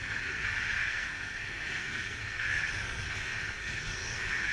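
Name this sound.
skis on snow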